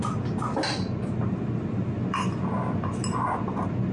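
A handful of separate clinks and knocks of glass bowls and kitchen utensils being handled on a countertop. Near the end a wooden spoon starts stirring batter in a glass mixing bowl.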